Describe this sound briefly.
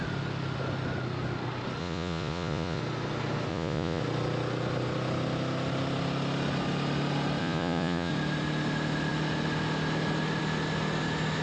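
Honda Rebel 500's parallel-twin engine running steadily at highway cruising speed, about 85 km/h, with rushing wind and road noise over the microphone.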